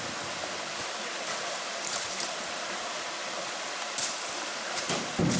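Shallow stream rushing steadily over rocks, with a few light knocks and a louder thump near the end.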